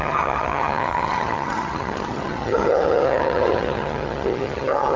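A dog whining and yipping in high-pitched cries, loudest in short bursts about three seconds in and again near the end.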